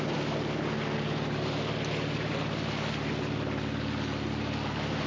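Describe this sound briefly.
Waves washing and splashing over the boulders of a rock jetty, with wind buffeting the microphone.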